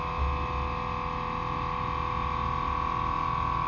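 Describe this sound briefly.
Mazak 510-II vertical machining centre milling bores to size under coolant spray, heard from inside the machine enclosure: a loud, steady cutting tone over a low rumble.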